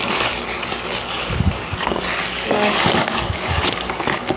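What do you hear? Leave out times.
A wall clock's cardboard box and packaging being handled and opened.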